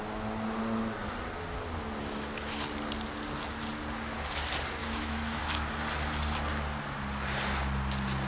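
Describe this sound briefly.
A steady engine hum.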